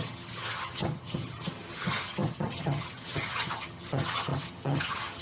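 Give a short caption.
Gloved hands kneading and squeezing wet raw chicken mince mixed with chopped herbs and spices in a stainless steel bowl.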